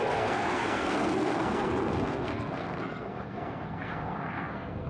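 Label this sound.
jet engine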